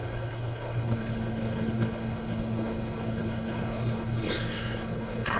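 Steady low hum, with a second steady tone joining about half a second in; two sharp clicks near the end.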